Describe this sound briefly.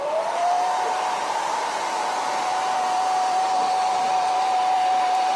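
Handheld hair dryer switched on.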